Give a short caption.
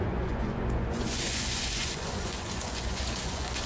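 Butter sizzling on a hot flat steel griddle, with an egg and bean sprouts frying in it.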